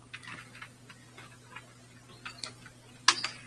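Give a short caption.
Computer keyboard keys clicking faintly in short irregular runs as text is typed.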